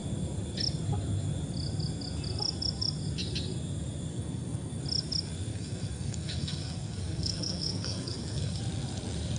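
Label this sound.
cricket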